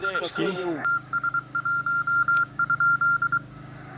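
Morse code (CW) from a 50 MHz amateur radio transceiver: a single high-pitched tone keyed in short and long beeps, dots and dashes, stopping about three and a half seconds in.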